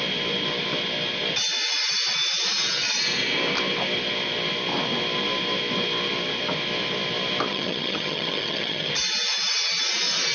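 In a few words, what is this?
power saw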